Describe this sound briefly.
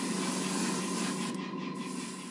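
An airbrush spraying thinned nail polish, a steady hiss over the hum of a spray booth's extractor fan.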